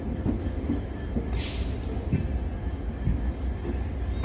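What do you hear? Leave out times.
Indian Railways passenger coaches rolling past on departure: a steady rumble with irregular clicks as the wheels cross rail joints.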